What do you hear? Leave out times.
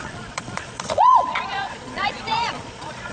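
Players' voices calling out across an open field, faint and overlapping.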